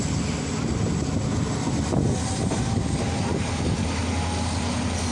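HGMU-30 diesel locomotive's engine running under power as the train pulls away, a steady low drone heard from the coach right behind it. A thin steady whine joins in about halfway, and the low hum grows fuller near the end.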